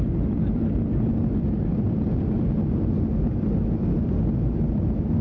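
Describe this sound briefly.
Inside the cabin of a Boeing 737-800 on landing: the steady rumble of its CFM56 engines and the airflow, with a thin high whine.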